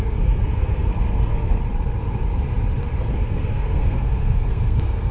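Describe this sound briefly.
Steady wind rush over a handlebar-mounted camera's microphone, with road-bike tyres humming on asphalt as the bike rides along.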